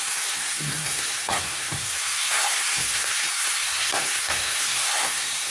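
Chopped onion, green onion and tomato sizzling in oil in a nonstick frying pan while being lightly sautéed, stirred with a spatula that gives a few sharp taps and scrapes against the pan.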